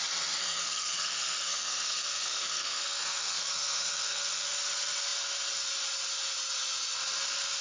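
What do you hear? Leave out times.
Electric angle grinder switched on and running steadily with a high whine while its disc grinds a piece of yellow PVC pipe.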